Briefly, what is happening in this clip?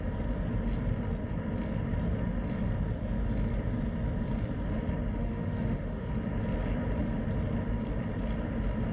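Wind rush and road rumble on a handlebar-mounted GoPro on a road bike at riding speed.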